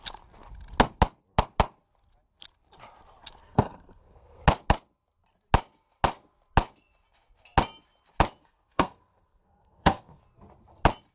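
Handgun shots: about fifteen sharp cracks, some fired in quick pairs and others singly half a second to a second apart, with the rustle of the shooter moving between strings.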